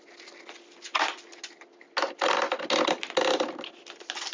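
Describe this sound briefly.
Hand work on a car's bare steering knuckle: stretches of scrubbing and wiping with a rag, with scattered sharp metal clicks and clinks.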